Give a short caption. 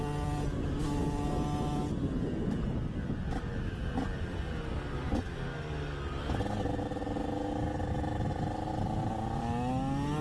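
TM SMR 125 two-stroke supermoto with an aftermarket HGS exhaust, ridden hard: it revs up through the gears in a series of rising steps with quick upshifts, and the revs fall away a few times as it slows for bends. Wind noise runs under the engine.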